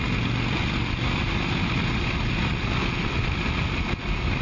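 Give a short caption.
Motorcycles running at highway speed, with wind rushing over the microphone and steady engine and road noise.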